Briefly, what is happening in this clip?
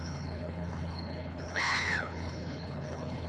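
Harbour tug's diesel engine running with a steady low drone, under constant rapid chirping of small birds.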